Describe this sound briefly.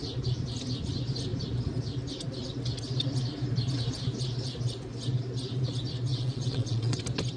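Birds chirping in the background over a steady low hum, with scattered small clicks and rattles as the golf cart's forward-and-reverse switch and its wire connectors are handled.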